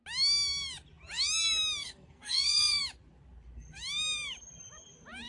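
A kitten mewing: five high cries, each rising then falling in pitch, the first three loud and about a second apart, the last two weaker.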